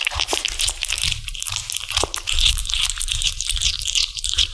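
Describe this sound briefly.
A kitten gnawing and chewing on a raw chicken drumstick: a dense, continuous run of small crunching clicks.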